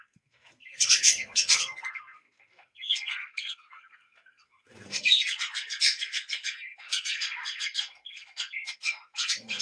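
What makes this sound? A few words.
budgie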